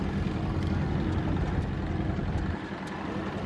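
A vehicle engine idling close by, a steady low rumble that drops away noticeably about two and a half seconds in.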